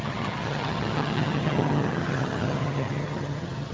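A motor vehicle passing close by: its engine hum and road noise swell to a peak about two seconds in, then fade as it goes away.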